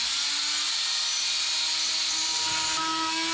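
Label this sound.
oscillating multi-tool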